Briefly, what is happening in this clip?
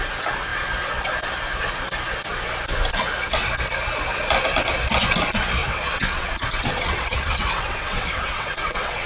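Typing on a computer keyboard.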